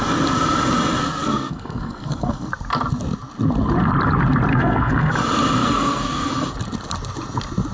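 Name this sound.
scuba breathing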